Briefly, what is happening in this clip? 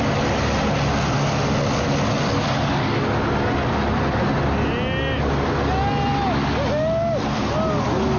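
Jump plane's propeller engine running steadily at a loud, even level, with brief raised voices over it.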